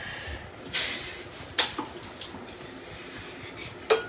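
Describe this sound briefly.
Scuffling of a play fight: scattered light clacks and knocks.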